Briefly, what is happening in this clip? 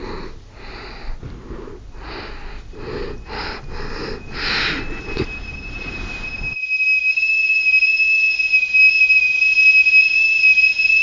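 Stovetop kettle whistling at the boil: one steady, high whistle with a fainter overtone.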